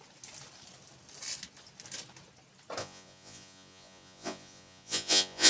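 Scattered short rustles and snips of leafy greens (parsley and collard greens) being handled and cut with a knife held in the hand, with a quick run of them near the end.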